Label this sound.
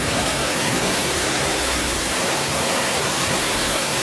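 car engine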